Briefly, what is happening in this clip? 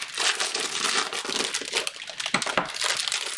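Plastic wrapping crinkling and crackling in a dense, uneven run of small crackles that starts suddenly.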